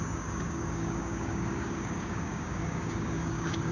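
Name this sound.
car engine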